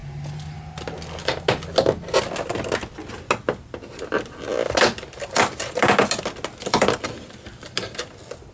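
Perforated cardboard door of a LEGO Advent calendar being pressed in and torn open by hand: a run of irregular crackles, snaps and tearing sounds, loudest in the middle and tailing off near the end.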